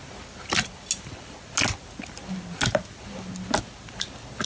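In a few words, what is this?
slime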